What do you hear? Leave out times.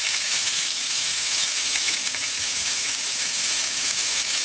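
Pork-wrapped potato sticks frying in a pan, a steady sizzle.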